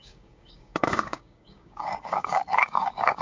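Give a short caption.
Garlic being ground on a shil-nora.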